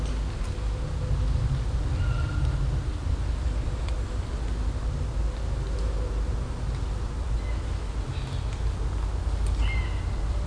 Sommer Morgen in einem Laubwald. Vogelstimmen, ein Flugzeug überfliegt die Region und im Gestrüpp bewegt sich vorsichtig und kurz aufgeschreckt ein Reh.
On a summer morning in a broadleaf forest. Bird whistles, a plane crossing the region and in the bushes the careful movements of a deer.